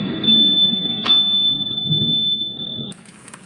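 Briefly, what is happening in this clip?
Thunder.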